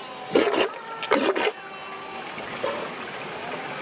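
Walrus vocalizing with three short, rough bursts in quick succession within the first two seconds, then quieter.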